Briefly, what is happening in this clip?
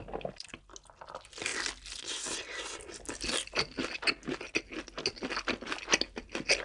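Close-miked crunching and chewing of crispy fried chicken: bites through the battered crust of a fried drumstick and crackly chewing, running almost without a break with a few short pauses.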